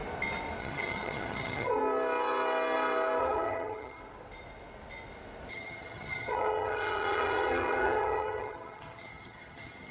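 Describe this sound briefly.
A Susquehanna (NYSW) diesel freight locomotive passing close, its engine running and wheels rolling over the rails.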